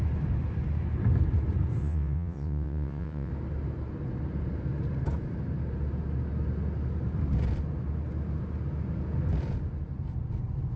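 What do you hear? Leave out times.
Car cabin noise while driving: a steady low rumble of engine and tyres on the road, with a few faint ticks.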